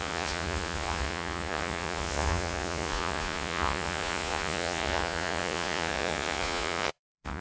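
Wind buffeting the microphone: a steady rushing noise with a heavy low rumble. The sound cuts out for a moment about six and a half seconds in.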